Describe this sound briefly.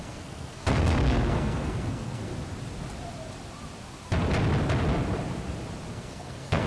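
Aerial firework shells bursting.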